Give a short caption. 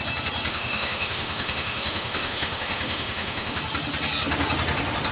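Band sawmill running steadily, its blade cutting lengthwise through logs with a high whine.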